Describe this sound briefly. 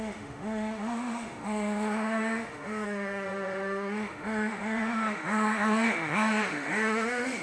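Redcat Lightning STR nitro RC rally car's small glow engine revving up and down again and again as the car is driven around.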